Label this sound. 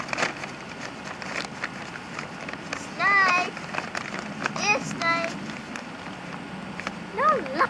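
child voice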